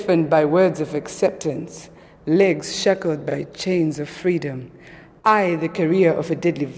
African Collection, NGZ, Harare Gardens, Harare, Zimbabwe - Blackheat sings in the African Collection...
Nancy Mukondyo aka Blackheat DeShanti recites a poem in the African Collection of the National Gallery of Zimbabwe Harare. She walks and dances around the display while reciting…
Blackheat DeShanti is a Harare performance poet often also presenting her work with her band.